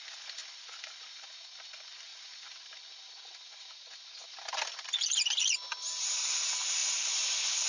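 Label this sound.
heat gun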